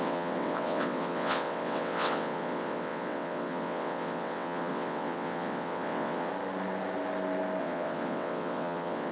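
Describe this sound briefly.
Petrol lawn mower engine running steadily under load while cutting grass.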